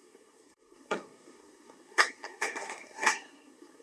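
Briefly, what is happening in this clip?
Wooden spoon stirring chicken in cream sauce in a stainless steel pot, with scattered knocks and clicks against the pot's side.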